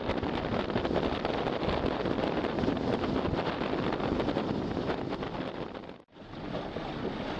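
Loud wind buffeting the microphone on an open boat, a rough steady rush with no clear engine note. It drops out briefly near the end, then resumes.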